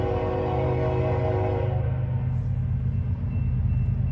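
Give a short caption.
Approaching BNSF freight train.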